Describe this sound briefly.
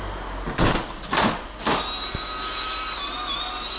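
A door handle and latch clicking and the door knocking shut.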